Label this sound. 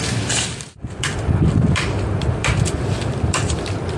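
chopping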